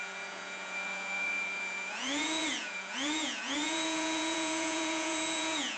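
Einhell GP-LB 18/200 Li E cordless 18 V leaf blower, its brushless motor and axial fan running with a loud whine. About two seconds in it is throttled up to a higher pitch, dips and surges twice in quick succession, holds at full speed, then drops briefly near the end and climbs back up.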